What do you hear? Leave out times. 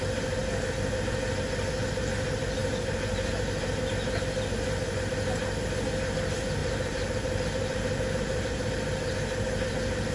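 Steady mechanical hum of an unseen running motor or engine, unchanging throughout with a constant mid-pitched tone over a low rumble. A few faint high peeps of chicks come through now and then.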